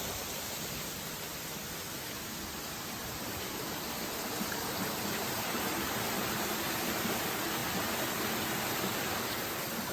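Steady outdoor rushing noise, swelling a little after a few seconds and easing near the end.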